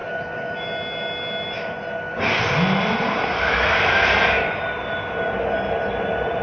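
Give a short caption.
Ferromex diesel-electric locomotive running steadily as it rolls slowly past.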